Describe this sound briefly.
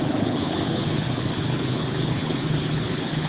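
Steady hum of a motor vehicle's engine in the background, slowly getting quieter.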